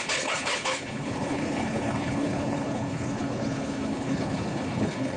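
A lorry's engine running steadily on the road, with road noise. In the first second a horn sounds a fast string of about five short toots.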